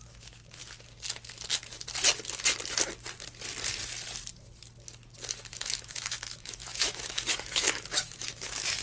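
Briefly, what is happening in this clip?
Trading cards sliding and flicking against each other as a stack is flipped through by hand, with a foil pack wrapper crinkling and tearing; the rustling comes in bursts with short pauses between them.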